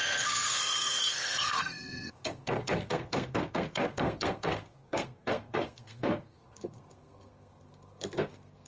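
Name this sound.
circular saw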